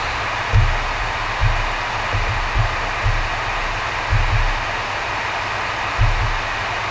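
Steady background hiss with a few soft, low thuds at irregular moments.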